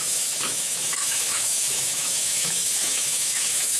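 Baby carrots sizzling in melted butter in a frying pan, with steady hissing, as a spatula stirs them and knocks and scrapes against the pan several times, most sharply about a second in.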